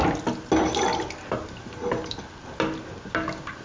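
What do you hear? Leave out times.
A metal spatula stirring diced winter melon and peas in water in a metal pan: irregular clinks and scrapes against the pan, some briefly ringing, with water sloshing.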